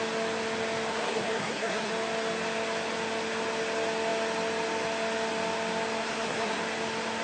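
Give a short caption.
Steady hum inside the cab of a modernized Nechushtan-Schindler traction elevator, several even tones over a soft hiss.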